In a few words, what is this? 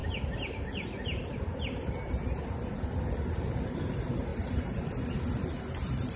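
bird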